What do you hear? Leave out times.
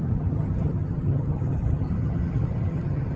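Steady low rumble of road traffic.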